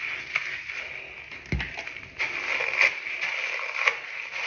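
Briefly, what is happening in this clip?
Fingers working shampoo lather through short, kinky hair: an irregular run of wet squishing and crackling rubs.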